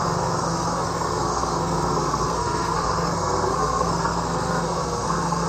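Steady hiss and low electrical hum of an old optical film soundtrack, with no distinct sound event; a faint steady hum tone comes in just after the start.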